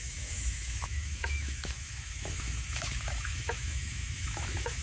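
Vegetable stock boiling hard in a clay pot, with scattered irregular pops and crackles over a faint low rumble and hiss.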